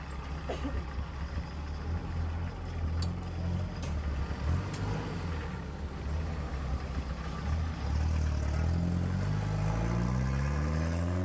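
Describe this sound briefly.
Old open-top jeep's engine pulling away and accelerating through the gears.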